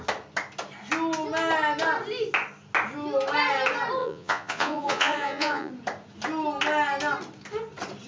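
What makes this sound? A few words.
children clapping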